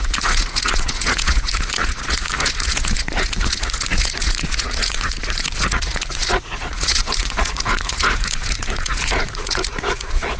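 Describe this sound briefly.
Search-and-rescue dog panting while working a search, heard right up close from a camera mounted on its harness. Constant crackling and rustling noise close to the microphone runs under the panting.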